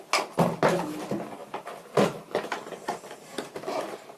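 Irregular clicks and knocks of hard plastic parts being handled and set down, with the loudest knock about two seconds in.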